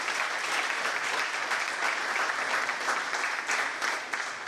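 An audience applauding, a dense patter of many hands clapping that dies away near the end.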